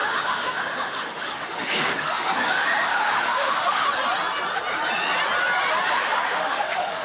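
A crowd laughing: many voices together, building up and then holding steady for several seconds.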